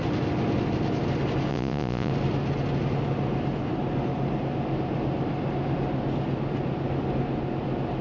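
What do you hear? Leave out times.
Steady in-cab drone of a 2016 Kenworth T680 semi truck cruising at highway speed: its PACCAR MX13 diesel engine's hum mixed with tyre and wind noise.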